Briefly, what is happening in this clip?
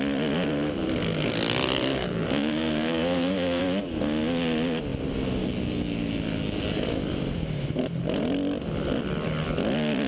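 2005 Yamaha YZ250F's 250cc four-stroke single-cylinder engine at full race pace, heard from the rider's helmet, revving up and dropping back over and over as the bike is ridden around a motocross track.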